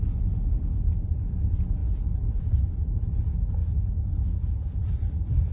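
Steady low rumble inside a moving car's cabin as it drives slowly along a rough lane: engine and tyre noise.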